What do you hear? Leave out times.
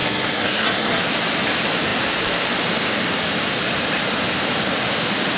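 Water rushing through a dam's spillway into churning whitewater below.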